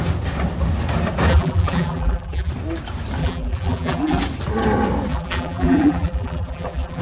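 Nelore cattle in a corral: scattered knocks and clatter over a steady low rumble, with a short low call about halfway through.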